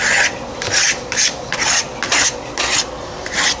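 A palette knife scraping and spreading acrylic paint across a painted paper journal page, in about ten short, irregular strokes.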